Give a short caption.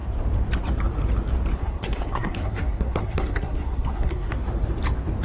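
Close-miked eating of spicy noodle soup with baby octopus: chewing, slurping of noodles and broth, and many short clicks of metal spoons and forks against the dish.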